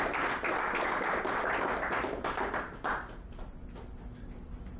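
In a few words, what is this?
applause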